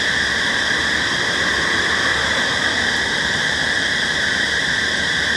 Königsbrücker Str., Dresden, Deutschland - MDR Luefter5
5 screeching fans in front of the MDR radio & television
recording with Zoom H3 VR
Sachsen, Deutschland, 29 September 2020